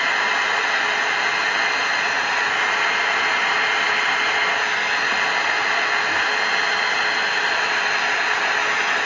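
Electric heat gun running steadily, its fan blowing hot air with an even hiss and a faint steady hum, shrinking heat-shrink tubing over a spliced wire joint.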